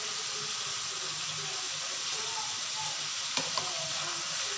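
Chicken pieces frying in hot oil in an aluminium karahi, a steady sizzle, as spoonfuls of yogurt go in. One sharp click about three and a half seconds in.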